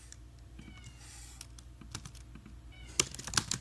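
Computer keyboard keys clicking in irregular bursts as code is typed, busier near the end. A short, high pitched sound comes about a second in and again briefly near the end.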